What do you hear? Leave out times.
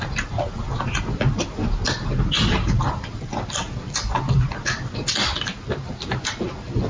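Close-up mouth sounds of eating starch fufu with soup by hand.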